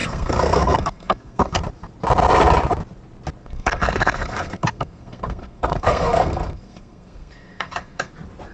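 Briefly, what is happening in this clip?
Fine razor saw cutting through model railway rails: bursts of quick back-and-forth rasping strokes, broken by pauses with scattered light ticks and taps of the blade on the track.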